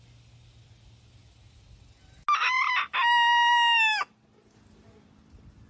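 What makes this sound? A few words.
rooster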